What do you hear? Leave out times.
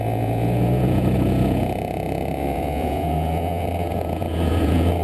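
100cc two-stroke go-kart engine, first running at low, uneven revs.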